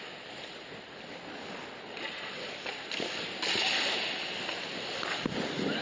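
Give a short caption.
Ice hockey rink play: skate blades scraping and carving the ice.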